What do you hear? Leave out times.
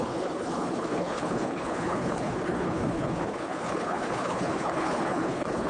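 Steady noise on the open top deck of a car ferry under way: wind rushing over the microphone, with the low hum of the ship's engines beneath.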